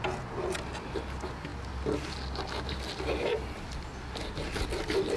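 A knife skinning a fluke (summer flounder) fillet on a plastic cutting board: faint, scattered scrapes and ticks over a low steady hum.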